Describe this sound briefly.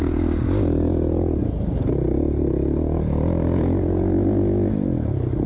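Dirt bike engine revving up and down with the throttle as it is ridden hard.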